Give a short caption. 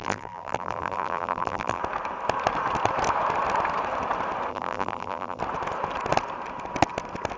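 LGB garden-scale model train running, heard from a camera riding on it: a steady motor and gear whine with the wheels clicking over rail joints and points.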